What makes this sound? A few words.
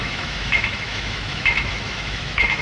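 clock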